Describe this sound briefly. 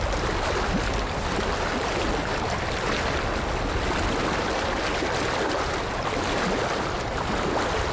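Steady rushing noise of flowing water, like a stream, running evenly with small ripples in level.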